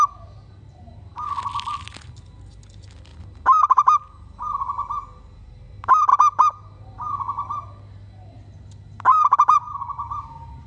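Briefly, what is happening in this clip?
Zebra dove (perkutut) cooing.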